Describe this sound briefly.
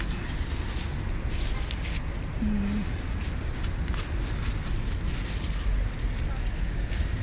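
Low rumble of wind and handling on the phone's microphone.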